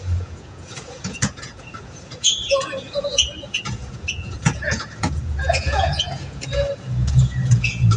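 Outdoor pickup basketball game: scattered short high sneaker squeaks on the court surface and a few sharp knocks of the ball bouncing, with faint shouts from the players over a low rumble.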